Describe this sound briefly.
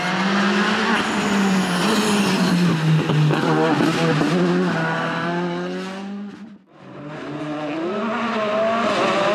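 Rally cars driven hard through bends, engines revving up and dropping in pitch with gear changes and lifts, in four separate passes split by cuts. The first pass is a BMW 318 rally car, and the later passes include Skoda Fabia R5s with their turbocharged four-cylinder engines.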